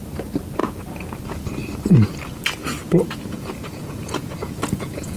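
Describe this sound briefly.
Close-miked chewing and crunching of crispy deep-fried pork.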